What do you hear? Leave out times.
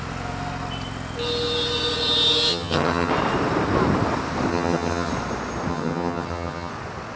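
Busy road traffic, engines and tyre noise.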